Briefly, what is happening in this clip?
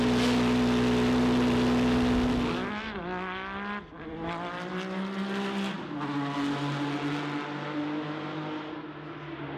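Jaguar XJR-16 IMSA prototype's 3.5-litre turbocharged V6 running at a steady engine speed on the stand.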